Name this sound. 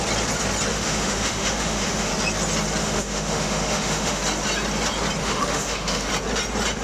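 truck engine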